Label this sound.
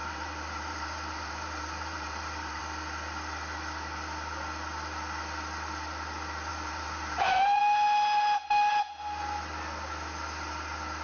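steam locomotive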